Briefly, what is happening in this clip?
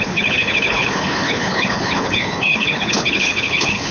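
High-pitched, bird-like chirping.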